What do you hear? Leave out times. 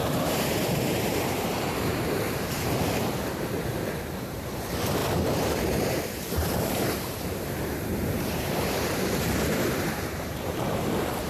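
Small ocean waves breaking and washing onto a sandy bay shore.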